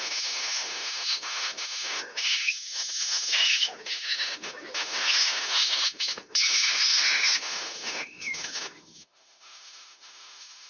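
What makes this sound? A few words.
spray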